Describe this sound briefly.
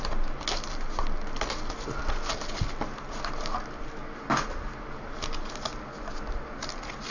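Trading-card packaging being handled: a cardboard card box slid and handled while a foil pack wrapper crinkles and tears, with many scattered light clicks and taps.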